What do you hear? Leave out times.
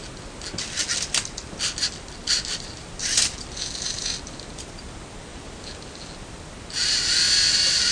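LEGO Mindstorms NXT Rubik's-cube-solving robot at work.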